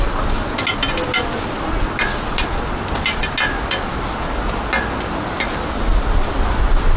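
Two metal spatulas clinking against each other and scraping on a flat steel griddle, about ten sharp clinks at uneven intervals. A low rumble swells near the end.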